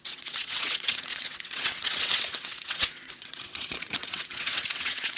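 Packaging crinkling and tearing as the printer's document pack, holding the manuals and setup disc, is torn open by hand, with one sharper crack about three seconds in.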